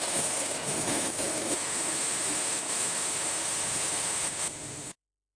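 Flour-coated potato fries deep-frying in hot oil in an aluminium pot, a steady dense sizzling just after they have gone into the oil. It cuts off abruptly to silence about five seconds in.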